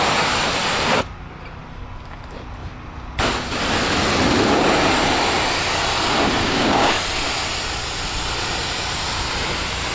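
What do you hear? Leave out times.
Pressure washer spray from a long wand hissing steadily as the water jet strikes wooden deck boards.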